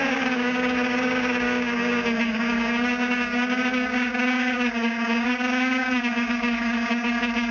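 Quadcopter drone's motors and propellers running, heard through the drone's own camera: a steady hum with a strong pitch that wavers a little as it manoeuvres.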